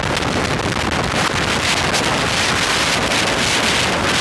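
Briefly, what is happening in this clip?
Steady rush of wind buffeting the microphone of an action camera on a motorcycle moving at highway speed.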